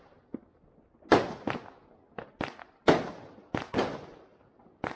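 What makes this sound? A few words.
fireworks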